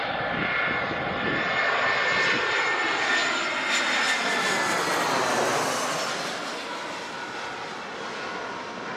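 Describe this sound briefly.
Jet airliner's engines passing close by.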